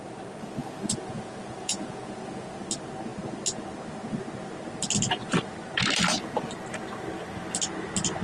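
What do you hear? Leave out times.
Scattered clicks of a computer mouse and keyboard, one or two at a time with gaps between, over a faint steady hum.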